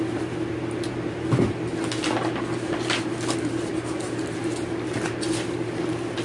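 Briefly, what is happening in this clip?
Handling of a zippered clear project bag: rustling, short clicks and a zipper being worked.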